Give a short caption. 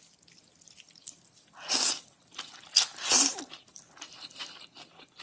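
Cold noodles in chili-oil broth being slurped in several separate loud bursts.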